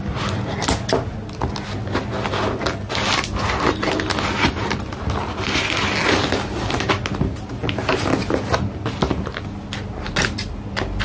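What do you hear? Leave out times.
Large scissors slicing along the taped seam of a plastic-wrapped cardboard box, with scratchy cutting, crinkling of the plastic wrap and tape, and scattered clicks.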